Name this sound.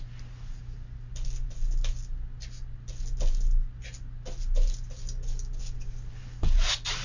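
paintbrush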